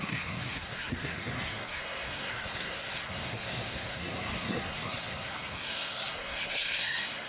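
Steady rushing noise of wind and sea, with low wind buffeting on the microphone now and then. From about six seconds in, seabirds give a few wavering high calls.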